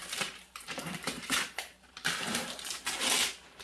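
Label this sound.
plastic bag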